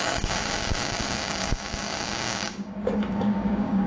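MIG welder laying a tack weld on a chassis tube: the arc runs steadily for about two and a half seconds, then stops suddenly, followed by a few small clicks.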